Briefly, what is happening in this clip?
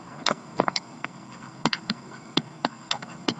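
Stylus tapping and scratching on a pen tablet during handwriting: many sharp, irregular clicks, some in quick clusters.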